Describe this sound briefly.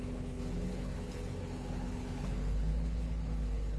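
Loader engine running steadily, heard from the operator's cab.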